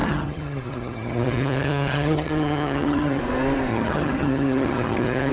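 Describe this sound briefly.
MBK Booster scooter's two-stroke engine running under way.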